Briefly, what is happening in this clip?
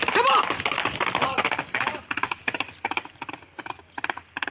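A horse's hooves galloping on a brick-paved lane, a fast run of clattering beats.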